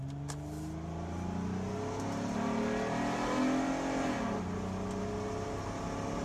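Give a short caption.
Honda Pilot's J-series 3.5-litre V6, heard from inside the cabin, accelerating away.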